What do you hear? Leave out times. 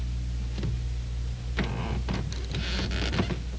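Old film soundtrack with a steady low hum, a few scattered faint knocks and two short scraping or rustling noises.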